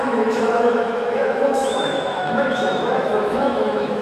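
Spectators and teammates cheering and shouting on the pool deck, many voices overlapping and echoing in a large indoor pool hall, with a shrill held call twice around the middle.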